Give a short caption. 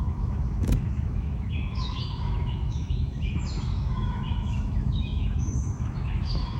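Several small birds chirping and singing in quick short phrases over a steady low rumble of outdoor background noise.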